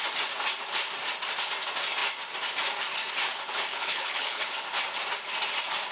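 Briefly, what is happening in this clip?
Miniature drilling rig's electric drill motor running under load as its bit drills into a rock sample with water flushing the hole. A loud, steady grinding whir, full of fine rapid ticks, with no change in pace.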